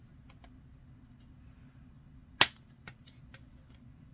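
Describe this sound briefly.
Light plastic clicks and taps from a plastic miniature-kit sprue being handled.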